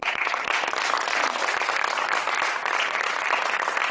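Audience applause that breaks out suddenly a moment in and goes on steadily as dense clapping.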